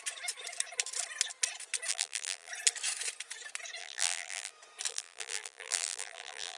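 Small metal screw hooks and screws being picked out of a tray of hardware and handled over a wooden tabletop: a run of irregular light clicks and clinks.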